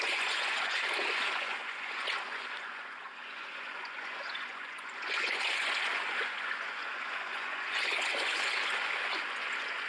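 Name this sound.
ocean waves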